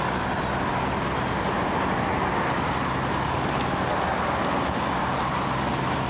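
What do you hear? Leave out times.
Heavy crane truck's engine running steadily, powering the crane's hydraulics, over road traffic noise.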